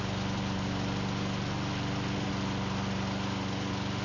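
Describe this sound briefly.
Honda GCV200 single-cylinder lawn mower engine running just after starting.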